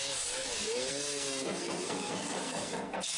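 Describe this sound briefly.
Power tools sanding paint off truck body panels: a tool's whine rising and falling in pitch.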